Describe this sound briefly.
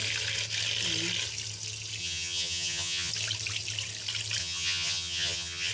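Kitchen tap running steadily into a sink while raw chicken pieces are rinsed by hand under the stream, water splashing off the meat, over a steady low hum.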